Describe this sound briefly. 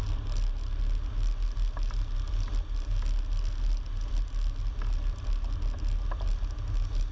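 Off-road vehicle engine running steadily while riding a rough dirt trail, heard as a heavy, fluttering low rumble with scattered knocks as the vehicle bounces along.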